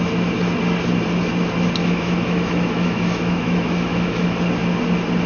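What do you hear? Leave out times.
Steady background machine hum, like a fan or air-handling unit, running at an even level.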